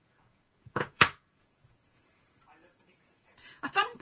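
Two quick, sharp knocks about a quarter second apart, about a second in: hard craft tools being set down on the crafting table.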